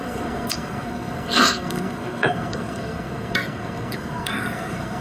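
Diner room ambience: a steady low hum with a few scattered clinks of dishes and cutlery. The loudest is a sharp clink about two seconds in, just after a brief hiss.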